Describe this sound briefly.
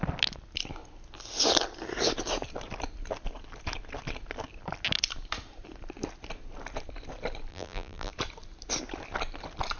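Close-miked eating: chewing with repeated crisp, crunchy bites.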